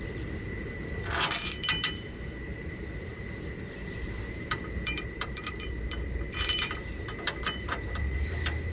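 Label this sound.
metal hardware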